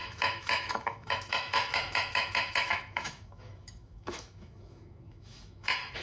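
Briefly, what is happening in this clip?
Kitchen knife slicing brown mushrooms on a wooden cutting board.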